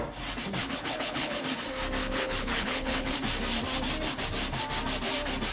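A hand-held scrub sponge rubbed rapidly back and forth over the wooden floor of a sink cabinet, several scratchy strokes a second, after a sharp knock a moment in.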